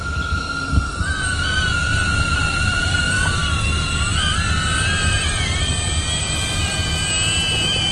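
Propellers and electric motors of a DJI Avata FPV drone whining in flight, the pitch wavering up and down as the throttle changes. It gets louder about a second in.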